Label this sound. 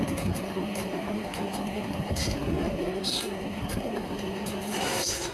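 arc welder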